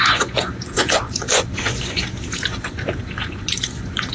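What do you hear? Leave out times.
Close-miked mouth sounds of eating rice, curried eggplant and fried fish by hand.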